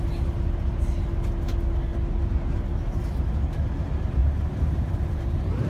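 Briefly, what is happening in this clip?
Airport limousine bus heard from inside the passenger cabin: steady engine and road rumble with a constant engine tone.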